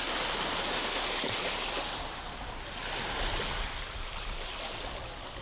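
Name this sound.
waves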